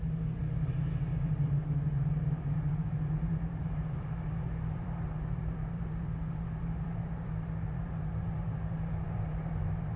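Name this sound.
traffic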